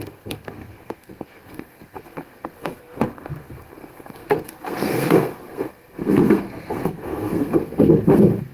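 Cardboard doll box being torn open and handled by hand: scattered small taps and crinkles, then several longer tearing, scraping rustles in the second half.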